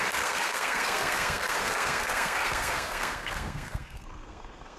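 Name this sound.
water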